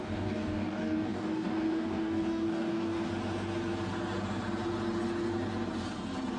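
Diesel engine of a heavy truck hauling an oversize load on a low-loader trailer, running steadily as it drives past.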